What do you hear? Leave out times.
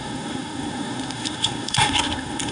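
Metal tin snips trimming a clear plastic crankbait lip: a few faint clicks.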